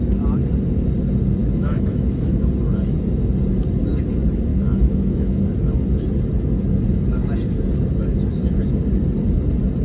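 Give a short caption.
Airliner cabin noise while taxiing: a steady, loud low rumble of the engines and rolling aircraft with a constant hum, heard from inside the cabin.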